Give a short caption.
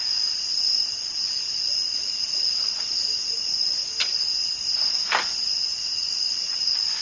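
Crickets chirring in a steady, continuous high-pitched chorus, with a few brief knocks or rustles over it.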